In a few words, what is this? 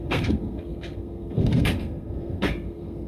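hands on countertop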